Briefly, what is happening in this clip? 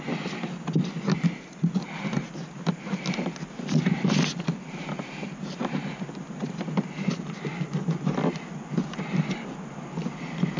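Scattered plastic clicks and taps as push-in trim clips are worked loose from a car's interior panel with a plastic trim clip tool, with a few sharper knocks among them.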